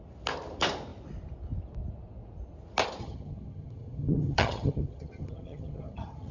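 Baseball bat striking balls during batting-cage swings: about four sharp cracks, roughly two seconds apart, the one about four and a half seconds in with a heavy low thud.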